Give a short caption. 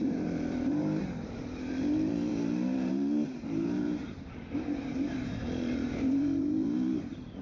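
Enduro dirt bike engine heard close from on board, revving up and down constantly as the throttle is worked, with short dips where the rider backs off.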